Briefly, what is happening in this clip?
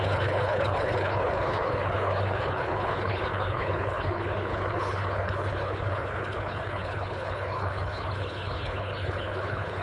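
Steady outdoor background noise with a low hum, slowly easing off, and a few faint high ticks that come and go.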